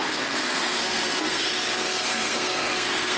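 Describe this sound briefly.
Roomba robot vacuum running with a steady whirring hum.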